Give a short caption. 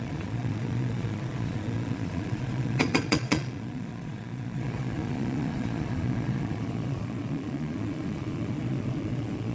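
A metal spoon stirring tagliatelle in a non-stick frying pan, with scattered single clinks against the pan and two quick runs of about four clinks. A steady low hum runs underneath.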